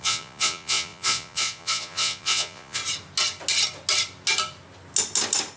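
Long metal ladle scraping and knocking against the sides and bottom of a large aluminium pot while stirring drained basmati rice, about three ringing strokes a second, with a quicker flurry before the stirring stops near the end.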